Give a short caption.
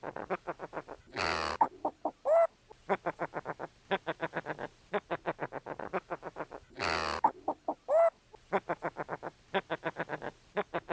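Macaws calling: a rapid run of pulsing chatter broken by two loud squawks.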